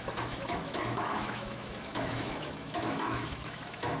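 Fish cakes deep-frying in hot oil, a steady sizzle with irregular clicks and knocks from utensils.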